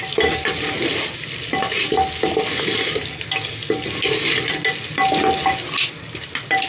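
Wooden spatula stirring and scraping chicken pieces through sizzling masala in a pot, with frequent irregular knocks of the spatula against the pot, several ringing briefly. This is the bhuna stage, frying the chicken in its masala.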